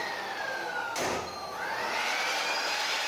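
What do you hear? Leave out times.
Steady whirring, hissing machine noise like a fan or blower.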